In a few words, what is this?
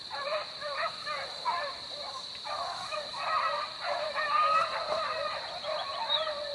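beagle pack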